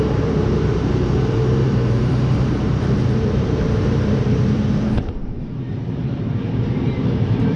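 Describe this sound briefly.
New Holland tractor engine running steadily, heard from the cab, while a tipping trailer is raised by its hydraulics to unload grain.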